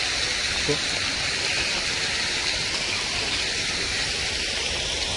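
Steady hissing background noise with no distinct events, the kind picked up outdoors by a clip-on microphone; a brief voice sound about half a second in.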